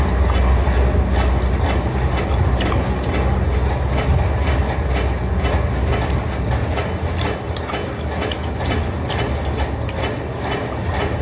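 Close-up chewing and crunching of a hard, crunchy piece of food, a quick irregular run of sharp cracks and clicks from the mouth, over a steady low rumble.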